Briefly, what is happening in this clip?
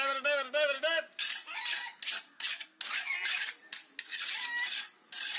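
Straight-edge and trowel scraping across wet concrete in quick, repeated rasping strokes as a fresh floor is levelled.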